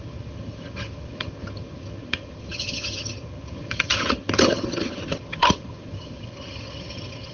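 Hard plastic clicks and scraping as the lid is twisted and pulled off a small plastic jar of foam beads, ending in one sharp click. A brief rustle of handling comes a little earlier.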